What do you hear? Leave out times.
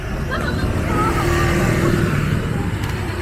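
Street traffic.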